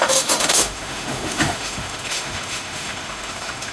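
A few quick metallic clinks in the first second, like a metal spoon knocking against cookware, then only a faint hiss.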